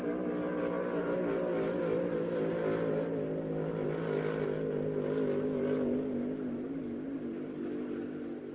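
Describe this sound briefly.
Inboard racing hydroplane engine running hard near redline on a straightaway speed run. Its pitch holds steady.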